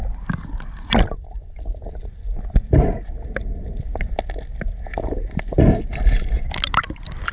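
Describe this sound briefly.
Water splashing and gurgling, with a steady low rumble and many irregular sharp knocks.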